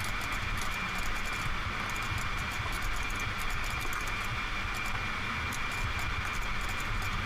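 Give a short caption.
Computer keyboard and mouse clicking: scattered, irregular keypresses and clicks as shortcuts are entered while editing a 3D mesh, over a steady faint hiss.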